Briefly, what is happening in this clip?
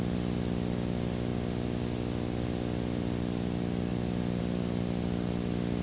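Steady electrical hum with hiss, unchanging throughout and with no other sound: the noise floor of a silent home-movie transfer.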